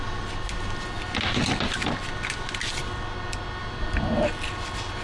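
A thin metal scraper clicking and scraping against the four-wheel-drive actuator flange of an axle housing as a gasket is pried off. There is a cluster of short clicks and scrapes about one and a half seconds in, then a few lighter ticks.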